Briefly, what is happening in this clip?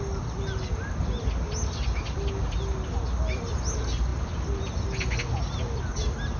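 Cuckoo calling over and over, short low hooting notes that come mostly in pairs. Smaller birds chirp quickly and high above it, over a steady low rumble.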